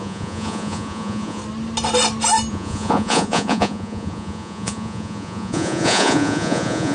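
Long steel coil spring being handled and bent by hand, its coils rasping against each other, followed by several sharp metallic clicks. A faint steady hum runs underneath.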